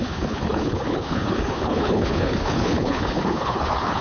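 Storm wind buffeting the microphone over the rush of breaking surf.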